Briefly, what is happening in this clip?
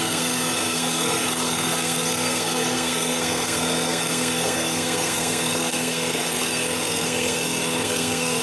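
CNC wood lathe's motor-driven saw blade cutting a wooden baseball bat blank as it spins at 2000 RPM on the final shaping pass: a steady sawing noise with a constant motor hum underneath.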